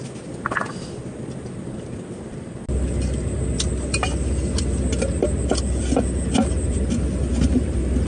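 Earthenware clay pot and its lid clinking: a faint clink about a second in, then four sharp ceramic clinks in quick succession past the middle as the lid is handled on the pot.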